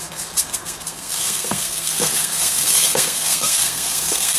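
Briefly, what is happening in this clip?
A plastic-gloved hand tossing seasoned vegetables in a glass mixing bowl: steady crinkling and squishing with small clicks against the glass.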